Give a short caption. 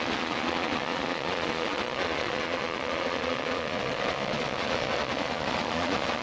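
Steady hiss of rain with a vehicle engine running underneath, a low, even hum.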